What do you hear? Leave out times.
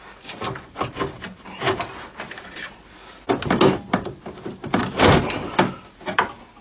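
Clicks and knocks of copper pipework and its retaining clips being worked loose inside a Baxi 600 combi boiler.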